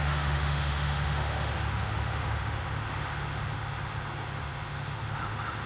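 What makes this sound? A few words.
train horn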